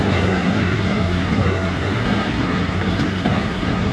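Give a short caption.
Caterpillar hydraulic excavator's diesel engine working under load during demolition, a steady engine note that rises and wavers as the arm and bucket move, with occasional knocks of masonry and rubble.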